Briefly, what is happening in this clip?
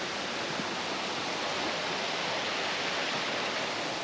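Mountain stream pouring over a small stepped waterfall.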